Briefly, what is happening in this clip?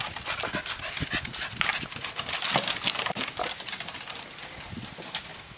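Scottish terriers' paws and claws clicking on wooden deck boards as they run about.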